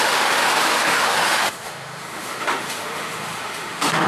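Heavy rain falling steadily, a loud even hiss, which cuts off abruptly about one and a half seconds in. After that, quiet indoor room tone with a faint low hum and a single soft knock.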